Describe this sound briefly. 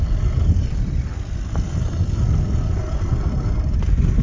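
Mountain bike rolling fast down a leaf-covered forest trail: wind buffeting the camera and tyres rumbling over the dirt. Under it runs a faint, steady whine from a disc brake whose pads are worn down to metal and scraping the disc.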